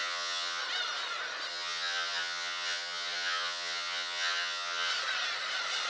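Black-tailed gull colony calling without a break: many gulls' short, arching calls overlapping into a dense, steady chorus.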